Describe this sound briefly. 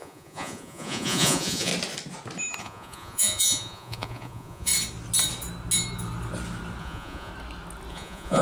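A metal spoon hung on a cord from a chair clinks and rattles against the chair's steel legs as a puppy paws and bites at it. The clinks come irregularly, many of them with a brief bright metallic ring.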